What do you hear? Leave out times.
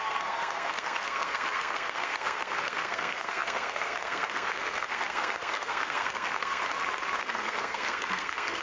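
Sustained applause from a large audience.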